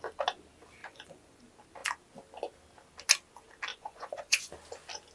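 Chewing a mouthful of chewy yakgwa (Korean honey cookie): irregular short clicks and smacks from the mouth, the loudest about three and about four seconds in.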